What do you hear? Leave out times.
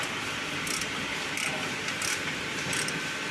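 Ratchet wrench clicking in short, irregular runs as it loosens the engine oil drain plug on the oil pan, faint over a steady workshop hum.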